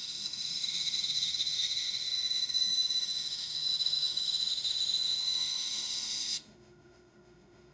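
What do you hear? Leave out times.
Bandsaw cutting hard maple along curved template lines.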